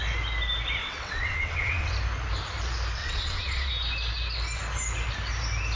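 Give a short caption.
A chorus of many woodland songbirds singing at once, overlapping high chirps and phrases, loud throughout.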